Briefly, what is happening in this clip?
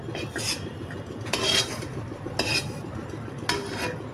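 Metal spatula stirring and scraping grated dried coconut in a metal kadhai as it dry-roasts.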